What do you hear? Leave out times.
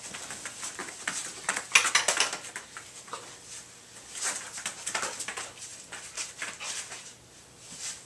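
A dog moving about and sniffing.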